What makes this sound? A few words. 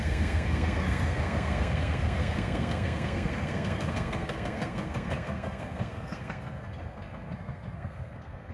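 train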